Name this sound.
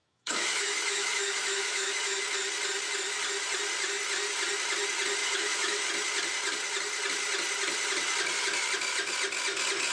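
scooter engine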